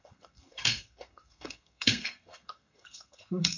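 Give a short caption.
Close-up chewing of a mouthful of raw red onion and shrimp fried rice: soft crunches and small wet mouth clicks.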